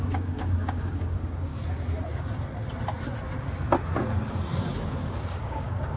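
Knife knocking against a wooden cutting board as pineapple is cut: a few light knocks near the start and one sharper knock about three and a half seconds in, over a steady low hum.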